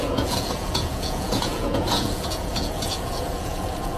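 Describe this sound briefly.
A metal ladle scraping and clanking against a wok during fast stir-frying, with many short knocks, over food sizzling and the steady roar of a gas wok burner.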